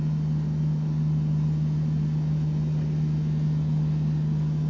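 A steady low hum with a faint hiss behind it: room tone, with no distinct event.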